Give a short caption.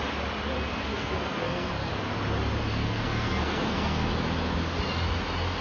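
Radio-controlled scale Fendt 1050 tractor driving along a dirt track, a steady low engine-like drone with a constant hum.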